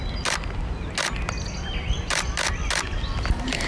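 Nikon D7200 DSLR shutter firing about five times: two single shots, then three in quick succession, with a few fainter clicks near the end, over faint outdoor background noise.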